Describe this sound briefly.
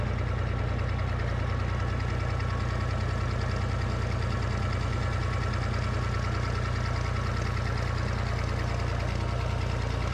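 Valmet 65 tractor's diesel engine running steadily, heard up close from the driver's seat.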